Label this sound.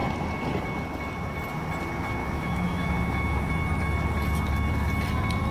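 freight train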